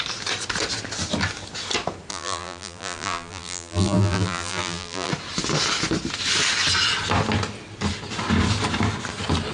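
Paper and cardboard being handled: a paper envelope and cardboard packaging rustling and crinkling as they are opened, with light taps and clicks. There is a dull thump about three and a half seconds in.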